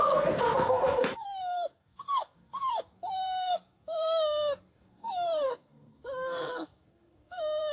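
A small curly-coated dog whining in a run of about eight short cries, each dropping in pitch at its end, with silent gaps between them. Before the cries, a second and a half of loud jumbled noise cuts off abruptly.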